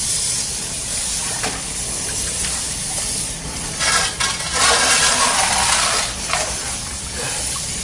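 High-pressure water hose jetting water down a car wash pit drain pipe toward the reclaim pit, flushing it to clear any blockage: a steady hiss of spraying water that swells louder about halfway through.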